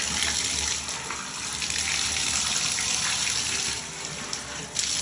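Water running from a bathtub tap and splashing as it is poured over a wet French bulldog's coat during a rinse.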